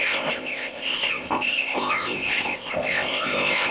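A flock of young broiler chicks peeping and chattering steadily, many small high calls overlapping, with a few light knocks.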